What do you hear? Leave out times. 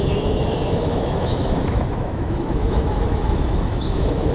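Indoor go-kart driven hard around the track, heard from a camera mounted on the kart: a steady rumble, a motor whine that rises and falls with speed, and high squealing in the corners.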